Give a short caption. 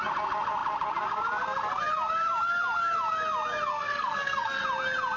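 Several emergency-vehicle sirens wailing together, their pitches rising and falling out of step with one another.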